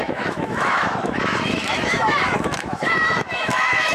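Spectators in the stands shouting and yelling during a football play, several voices overlapping without clear words.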